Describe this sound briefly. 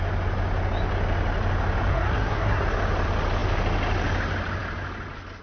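A motor vehicle running on the road.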